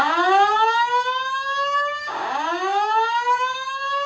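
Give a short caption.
Simplex 4100ES voice evacuation system sounding its whoop tone through a wall-mounted speaker-strobe.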